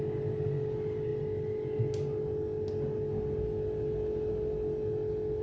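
A steady hum held at one pitch, over a faint low rumble, with a light click about two seconds in.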